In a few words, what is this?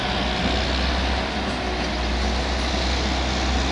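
engine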